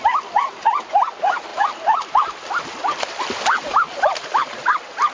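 Several animals giving short, arched, yelping calls over and over, several a second and overlapping one another. A splash of water a little after three seconds in.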